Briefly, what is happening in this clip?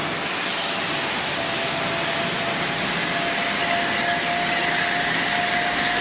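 High Speed Train (InterCity 125) diesel power cars working hard, a steady, loud engine noise.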